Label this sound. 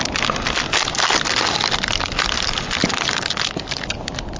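plastic wrapper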